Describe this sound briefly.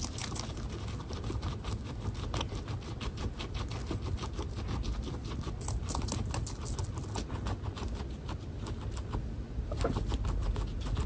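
Guinea pigs eating carrot and parsley: faint crunching and nibbling, a dense run of small rapid clicks.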